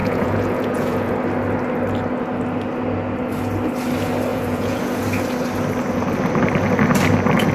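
Fish curry boiling in a metal pan on an induction cooktop: a steady bubbling and simmering. Underneath it runs a low hum that pulses about twice a second.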